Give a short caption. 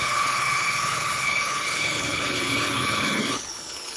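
Makita electric rotary polisher running with a steady whine as its pad buffs a boat's fiberglass gelcoat.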